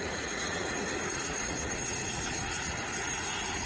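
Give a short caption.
Small turbine engine of a radio-controlled model jet.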